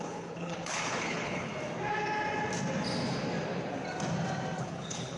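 Badminton rackets striking a shuttlecock in a doubles rally: a loud crack about half a second in and fainter hits later, with short high squeaks from shoes on the court floor between them.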